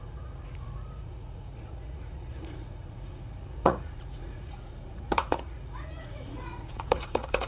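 A few sharp clicks and knocks as a glass bowl and a small scale are handled and set down on the bench, the first about three and a half seconds in and more near the end, over a steady low hum.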